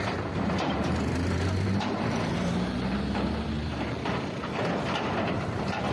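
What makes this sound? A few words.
tractor engine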